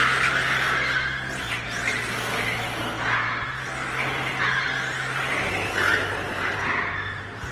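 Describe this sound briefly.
A 1:10 Tamiya FF03 front-wheel-drive RC touring car with a 10.5-turn brushless motor lapping a carpet track.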